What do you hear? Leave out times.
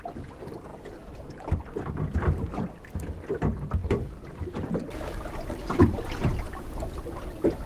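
Choppy water slapping and lapping against the hull of a small wooden boat at anchor in a running tide, with wind on the microphone and irregular knocks and bumps.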